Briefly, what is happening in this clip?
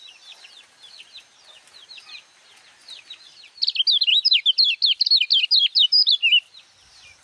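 Caged white-eye (kecial kuning) singing in bouts of fast, high-pitched chattering warbles.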